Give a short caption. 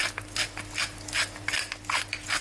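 A hand pepper mill grinding black peppercorns.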